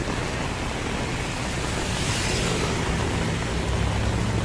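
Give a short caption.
Heavy rain falling steadily, with the swelling hiss of vehicles passing on the wet highway a couple of times.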